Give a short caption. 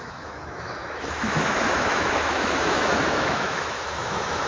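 Small waves lapping on a sandy shore.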